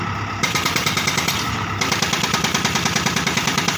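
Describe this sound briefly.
Hydraulic rock breaker on a Bull HD76 backhoe loader hammering concrete in fast, even blows.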